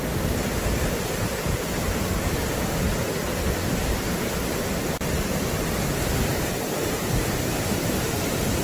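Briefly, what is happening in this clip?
Artificial waterfall pouring down a rock face into a pool close by: a steady, loud rush of falling water.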